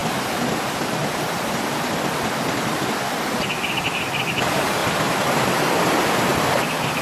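Steady outdoor night hiss, with an insect trilling in pulses about three and a half seconds in and again near the end.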